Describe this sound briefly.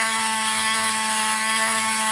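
Dremel Micro cordless rotary tool fitted with a 7103 diamond wheel point, running at a steady speed while it etches a wine glass: an even, unchanging motor whine.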